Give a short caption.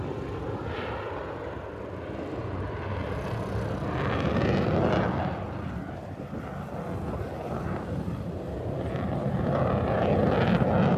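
Military jet aircraft flying over, a steady jet roar.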